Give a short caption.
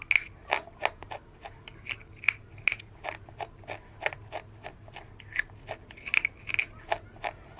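Hard, dry reddish-brown discs crunched between the teeth close to the microphone: quick clusters of sharp crackles and snaps as each bite is chewed, with short pauses between.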